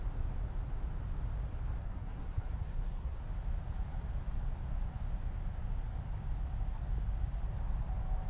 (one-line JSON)
{"title": "Moorlinse, Berlin Buch - near the pond, ambience", "date": "2020-12-24 05:19:00", "description": "05:19 Moorlinse, Berlin Buch", "latitude": "52.64", "longitude": "13.49", "altitude": "50", "timezone": "Europe/Berlin"}